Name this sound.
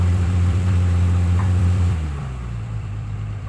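excavator engine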